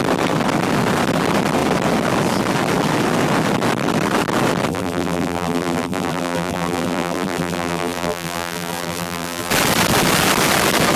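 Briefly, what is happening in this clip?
Steady wind rushing over the microphone of a vehicle ridden at road speed, with engine and road noise underneath.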